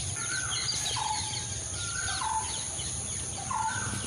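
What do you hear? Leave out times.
A bird calling over and over.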